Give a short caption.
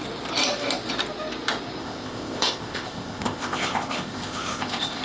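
Automatic walnut-cake baking machine running, its hinged cast-iron mould plates clicking and clanking over and over as they move along the conveyor, over a steady machine hum.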